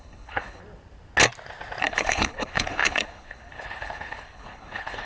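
Airsoft VSR-10 spring bolt-action sniper rifle firing one sharp shot about one and a half seconds in, followed by a quick run of clicks and knocks. Rapid faint ticking follows near the end.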